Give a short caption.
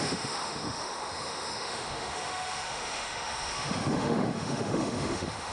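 Electric RC collective-pitch helicopter in flight, its motor and rotor whining at a steady pitch.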